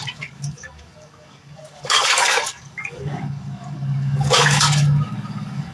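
Water splashing and sloshing in a pressure cooker pot as lotus stems and potatoes are washed by hand, in three short bursts about two seconds apart. A low steady hum runs underneath.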